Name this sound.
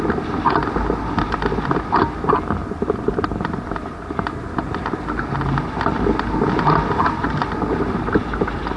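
wind noise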